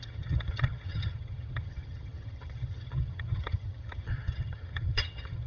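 Giant Faith 2 downhill mountain bike clattering over a rocky trail: irregular sharp rattles and clicks from the bike with dull low thumps, the loudest knock about three seconds in.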